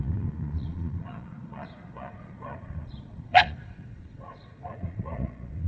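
A dog barking in a quick series, about three barks a second, with one much louder, sharp bark about three seconds in.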